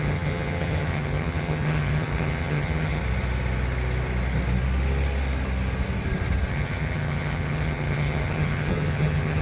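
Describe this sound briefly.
Bobcat S595 skid steer loader's 2.4 L four-cylinder turbo diesel running steadily as the machine drives and turns on gravel.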